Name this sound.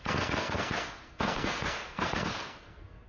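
crackling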